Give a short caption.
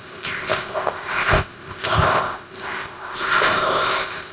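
Hands kneading a soft cheese, egg and flour dough in a glass bowl: irregular rubbing and squishing.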